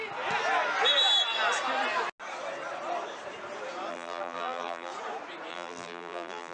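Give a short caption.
Indistinct, overlapping voices of football players and spectators shouting and calling out during play.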